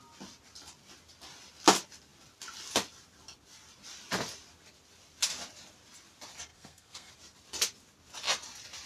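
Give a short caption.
Bubble wrap and plastic packaging pulled off and crumpled by hand: irregular crinkling and crackling.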